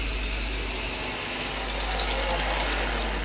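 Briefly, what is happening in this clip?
Small electric motor of a Mehanotehnika HO T360 model tram whirring as it runs, with its wheels rattling and clicking on the track.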